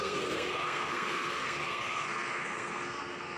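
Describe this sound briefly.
Traffic passing on a toll road.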